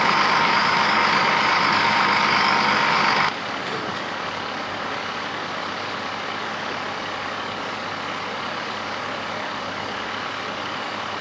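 Fire engine motor and pump running steadily, a loud whining drone with several steady tones, dropping to a quieter steady engine noise about three and a half seconds in.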